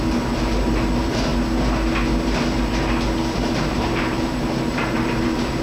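Clothes dryer running: a steady motor hum and low rumble, with irregular soft thumps as the laundry tumbles in the turning drum.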